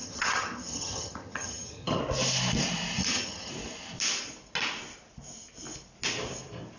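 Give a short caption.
Thin wooden rolling pin (oklava) rolling out unleavened dough on a counter: soft rubbing and rolling with several sharp knocks of the pin and hands against the board.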